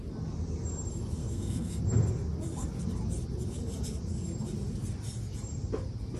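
Scratchy rubbing and handling noise from fingers turning a small clay bowl, with one soft bump about two seconds in.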